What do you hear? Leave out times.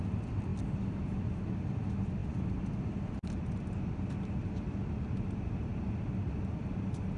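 Steady rushing drone inside a Boeing 787-9 airliner's cabin during the descent to landing: airflow and engine noise. The tone and level shift abruptly a few times.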